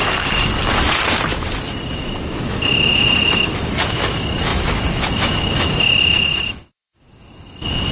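A chorus of night insects trilling steadily on a high pitch, with two longer, louder held notes. A loud rustle of leaves comes about a second in, and a few sharp clicks follow. The sound cuts out briefly near the end, then the trilling resumes.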